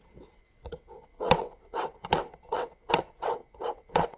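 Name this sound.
helmet headgear knob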